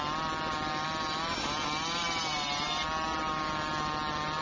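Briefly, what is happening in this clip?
Engine-driven home-built circular saw bench ripping teak planks: the blade's whine keeps dipping and rising in pitch as the wood is pushed through and the load changes, over the engine's steady running.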